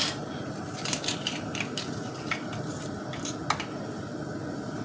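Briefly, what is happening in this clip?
Oil sizzling steadily as semolina puris (gol gappe) deep-fry in a pan, with scattered light clicks and taps of a metal slotted spoon against the pan.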